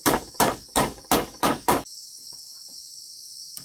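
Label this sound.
hammer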